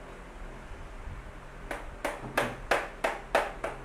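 Sharp metallic taps of a small hammer on the aluminium radiator's header-plate tabs, crimping them over a new plastic top tank. The taps start about two seconds in and go at about three a second.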